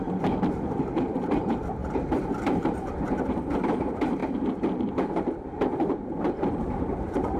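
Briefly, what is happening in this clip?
Running sound inside the motor car of a JR East E217 series electric multiple unit: a steady rumble of wheels on rail with a constant hum and many short clicks and clatters from the track.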